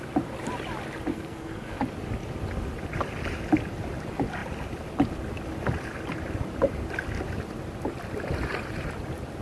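Kayak moving over a calm lake: faint splashes of water and small knocks against the hull, roughly one a second, over a low steady hiss.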